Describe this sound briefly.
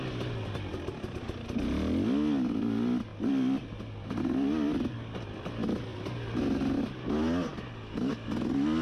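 KTM 250 SX two-stroke motocross bike being ridden hard, its engine revving up and dropping back again and again.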